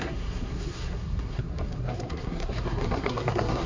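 Brother Luminaire Innov-is XP2 embroidery machine stitching out the appliqué feet: a fast, steady run of needle strokes, with a faint rising whine in the middle.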